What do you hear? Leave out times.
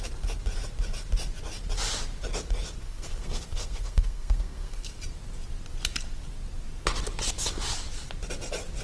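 Mechanical pencil writing on lined notebook paper: a continuous, irregular scratching of strokes and letters, with a faint steady low hum beneath.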